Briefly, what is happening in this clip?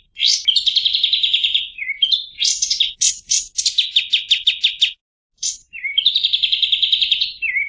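Looped bird-lure recording of kapas tembak bird calls: high, rapid chattering trills mixed with upward-sweeping notes.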